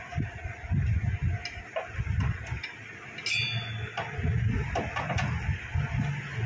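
Screwdriver and screws being worked on a metal inverter chassis: scattered small clicks and knocks, with a brief ringing metallic clink about three seconds in.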